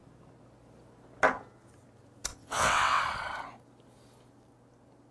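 A man downing a shot of soju: a short throaty gulp, a sharp click as the small glass is set down on the wooden table, then a breathy exhale lasting about a second.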